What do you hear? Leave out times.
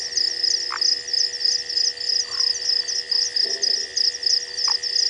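Night chorus of frogs and insects at a waterhole.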